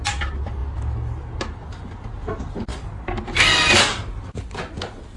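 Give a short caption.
Cordless power screwdriver driving bolts into an automatic transmission case.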